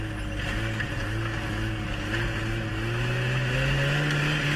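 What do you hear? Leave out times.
1996 Yamaha Phazer snowmobile's two-stroke twin engine running under way, its pitch rising and falling with the throttle.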